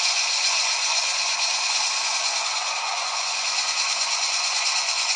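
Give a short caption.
Model train running: a model Irish Rail 141-class 'Baby GM' diesel locomotive and its ballast wagons with a steady whir and rattle of the small motor and wheels on the track.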